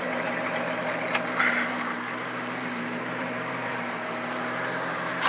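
1995 Dodge Intrepid's straight-piped V6 idling steadily, with a few light clicks over it.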